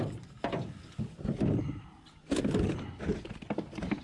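A string of irregular knocks and thumps, the loudest cluster about halfway through: fishing gear being handled and bumped against a small boat.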